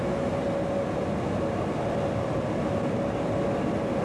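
SJ loco-hauled passenger coaches rolling slowly along a station platform: a steady rumble of wheels on rail with a constant hum over it.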